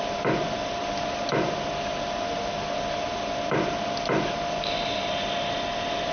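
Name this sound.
computer clicks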